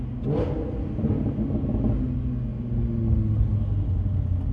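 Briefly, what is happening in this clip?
Lamborghini Huracán's V10 engine heard from inside the cabin, revving and pulling through the gears, its pitch climbing and dropping again and again.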